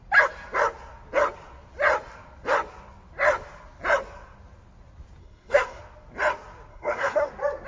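A dog barking repeatedly: single sharp barks about every two-thirds of a second, a pause of over a second, then more barks coming faster near the end.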